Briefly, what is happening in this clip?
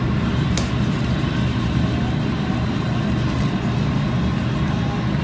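A steady low rumble of background noise.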